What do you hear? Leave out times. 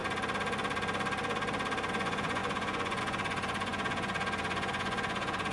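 Super 8 film projector running, a steady, unchanging mechanical whirr.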